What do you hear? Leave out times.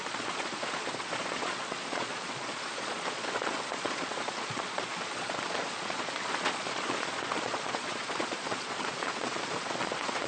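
Steady rain falling on a surface: an even hiss of drops with many fine ticks, with no change in strength.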